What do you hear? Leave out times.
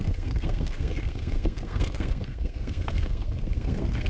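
Mountain bike descending a rough dirt and rock trail: tyres crunching over stones and the bike rattling, with heavy wind rumble on the microphone.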